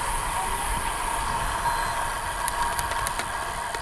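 Steady wind rush on the camera's microphone with tyre noise from a road bike riding on pavement, with a low rumble underneath and a few faint ticks about three seconds in.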